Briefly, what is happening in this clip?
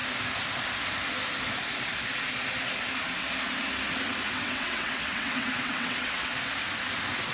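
HP Products 0-6-0 TT scale model steam locomotives pulling freight trains around an oval of track.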